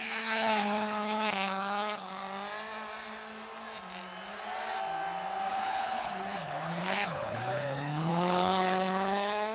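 Subaru Impreza WRX STI Spec C's turbocharged EJ20 flat-four with equal-length headers, revving hard through a tight corner. The revs hold high, drop sharply about six and a half seconds in, then climb steadily as the car accelerates away.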